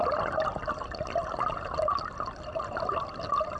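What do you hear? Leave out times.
Stream water heard underwater: loud rushing, churning current over rocks.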